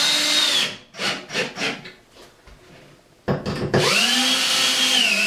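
Cordless drill driving coarse-thread screws through a wooden rack board into wall anchors. There are two long runs, each with a motor whine that rises, holds and falls as the screw drives home. Between the runs come a few short trigger blips.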